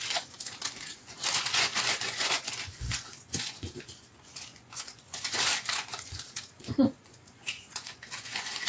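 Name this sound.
plastic bag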